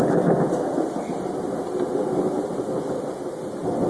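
Thunder rumbling, with a crackling start that eases off through the middle and builds again near the end.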